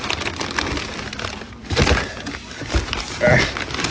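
White packing paper rustling and crinkling as paper-wrapped metal sluice-stand legs are handled inside a cardboard box, with a couple of dull knocks about two and three seconds in.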